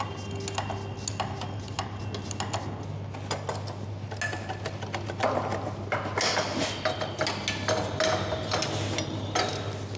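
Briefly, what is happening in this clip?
Metal motorcycle parts and hand tools clinking and knocking as they are handled during dismantling, some strikes ringing briefly.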